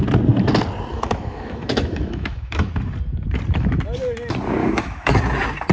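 Skateboard wheels rolling on a concrete skatepark floor, with several sharp clacks and knocks from the board along the way.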